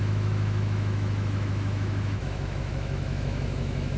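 Big-turbo L5P Duramax 6.6-litre V8 turbo-diesel idling just after being started. It holds a steady, even drone at first, and about two seconds in it drops into a lower, pulsing idle.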